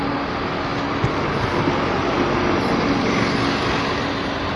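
City street traffic noise with a vehicle engine running at a steady pitch.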